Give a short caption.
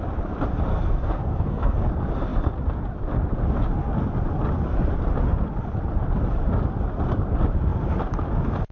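Wind buffeting the microphone over the rush of waves along the hull of a sailing yacht under way. The noise is loud and steady.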